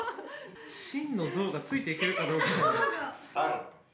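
Several people's voices exclaiming and chuckling with laughter.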